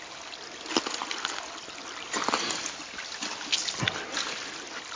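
Snowmelt water trickling, with a few scattered sharp knocks and crunches.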